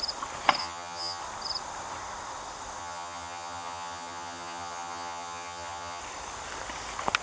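An insect chirping: short, high, triple-pulsed chirps about two a second that stop about two seconds in, over a steady outdoor hiss. A sharp click sounds just under a second in and another near the end.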